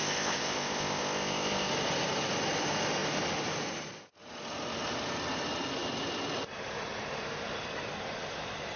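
Farm machinery running steadily: a Fendt Vario 828 tractor and the New Holland BigBaler 1290 big square baler it pulls, with a faint high whine over the engine. The sound dips out briefly just before the midpoint and shifts slightly quieter about six and a half seconds in.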